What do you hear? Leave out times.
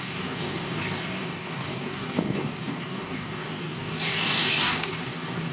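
Boat engine with a sterndrive idling steadily out of the water, running on a garden hose. Its propeller spins and churns through the hose water, which splashes onto the pavement.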